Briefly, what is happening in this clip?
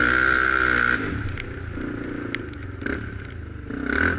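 ATV engine running on a trail ride, its pitch rising and falling over and over as the throttle is worked, with short clattering knocks from the machine going over bumps.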